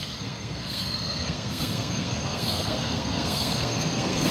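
BR Standard Class 4MT 4-6-0 steam locomotive No 75078 and its coaches approaching, the deep rumble of the train growing steadily louder as it nears. A soft regular beat comes about once a second over a steady high thin hiss.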